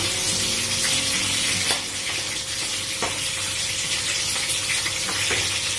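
Chicken frying in hot oil in a wok, a steady sizzle, with a couple of sharp clicks of the spatula against the pan about one and a half and two and a half seconds in.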